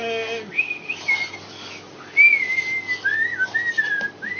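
A man's sung note breaks off about half a second in, and he then whistles a slow tune of held, sliding notes. Faint ticks of a whisk in the batter bowl run underneath.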